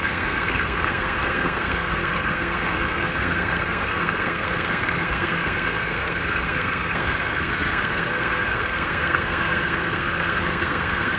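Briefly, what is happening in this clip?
150cc motorcycle cruising at a steady speed on a wet road: an even engine hum that holds its pitch, mixed with wind and tyre noise.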